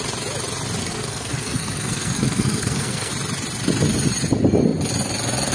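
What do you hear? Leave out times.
Road traffic passing along a street.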